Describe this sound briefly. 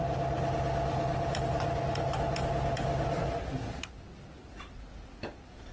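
A sharp clank.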